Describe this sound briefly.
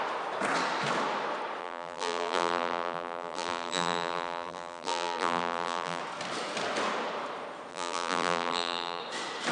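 Squash rally: the ball cracking off racquets and the court walls in quick succession, each hit echoing around the court, with short high squeaks of shoes on the wooden floor between hits.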